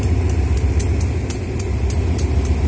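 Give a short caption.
GEA diesel-electric locomotive's engine running at low revs as the locomotive creeps in to couple onto a coach.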